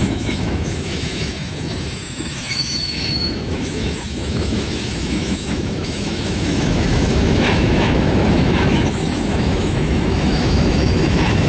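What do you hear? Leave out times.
Freight cars of a CSX manifest train rolling past close by: a steady loud rumble of wheels on rail, with high-pitched wheel squeal coming and going and occasional clacks over rail joints.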